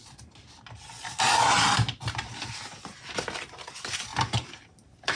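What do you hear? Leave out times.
A Firbon sliding-blade paper trimmer cutting a sheet of printed sticker paper.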